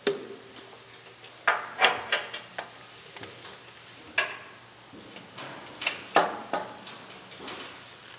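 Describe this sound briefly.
Irregular metal clanks and clinks as a starter motor is handled and fitted onto an engine by hand. Several of the knocks ring briefly.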